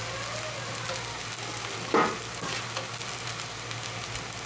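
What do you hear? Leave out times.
Methi paratha frying in oil on a flat nonstick pan, a steady high sizzle, with a few sharp knocks as the bread and pan are handled.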